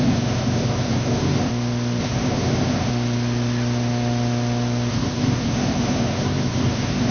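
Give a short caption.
Steady electrical mains hum, an unchanging low buzz with its overtones and nothing else: the footage has no sound of its own, so only the hum of the playback and transfer is heard.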